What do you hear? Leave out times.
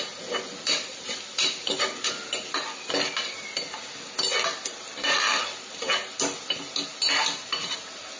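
Chicken frying in a steel pot while a spoon stirs it, with frequent irregular scrapes and clinks against the pot over a steady sizzle.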